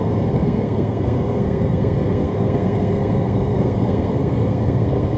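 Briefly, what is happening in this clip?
Propane-fired melting furnace running, its gas burner giving a steady, low rushing noise.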